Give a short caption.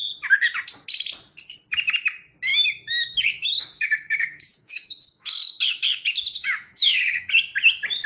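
Chestnut-capped thrush (anis kembang) singing a fast, continuous stream of varied chirps, trills and whistles.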